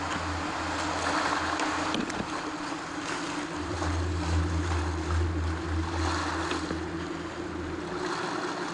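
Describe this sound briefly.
River water rushing past a kayak running a shallow whitewater gorge, a steady wash of water noise with a low hum underneath.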